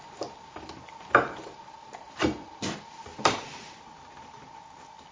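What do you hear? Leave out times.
A beagle rearing up at a wooden table after carrots.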